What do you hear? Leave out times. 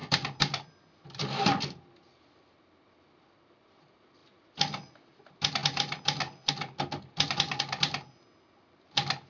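Brother portable typewriter being typed on.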